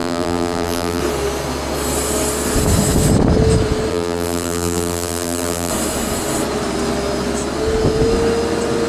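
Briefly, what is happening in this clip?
Compact wheel loader heard from inside its cab.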